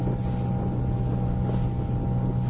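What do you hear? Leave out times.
Outboard motor of a small boat running steadily at cruising speed, its pitch unchanging, with wind buffeting the microphone and gusts of rushing noise from wind and water over the bow.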